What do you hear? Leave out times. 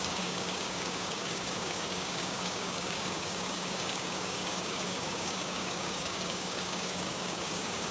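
Steady rain falling, an even hiss of many drops, with a continuous low tone held underneath it: the headphone 'frequency' track, a binaural-beat style tone.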